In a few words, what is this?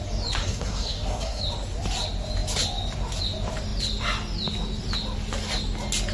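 bird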